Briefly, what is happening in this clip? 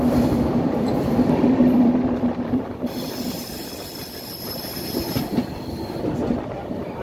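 Express train running at speed, heard from the coach doorway.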